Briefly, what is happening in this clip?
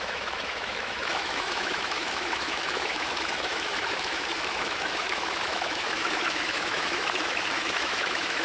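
Shallow brook water running over stones and a small cascade, trickling and babbling. It grows louder in four sudden steps, from a soft trickle to fast rushing water.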